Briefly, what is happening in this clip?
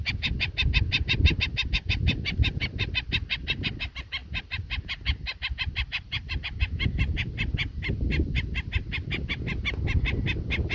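Black-necked stilt giving agitated alarm calls: a rapid, continuous series of sharp, squawking yips, the alarm of a parent disturbed near its chick. A low rumble runs underneath.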